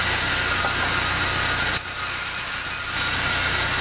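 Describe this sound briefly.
Large sawmill band saw running, its blade cutting through timber with a steady high whine over a low hum.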